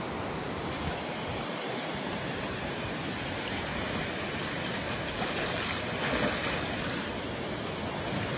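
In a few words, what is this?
whale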